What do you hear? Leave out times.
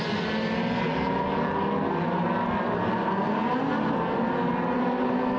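Several open-wheel single-seater race cars running on the circuit at once: a steady overlapping engine sound of several pitches, each rising and falling a little.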